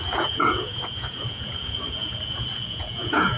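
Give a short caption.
Night insects, crickets, chirping.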